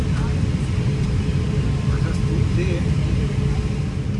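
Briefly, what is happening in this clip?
Steady low rumble of an Airbus A350 cabin's air conditioning while the airliner is parked at the gate, with a constant hum over it and a few faint clicks.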